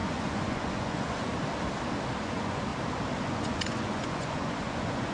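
Steady rush of river water flowing over boulders and rocks in a shallow riffle.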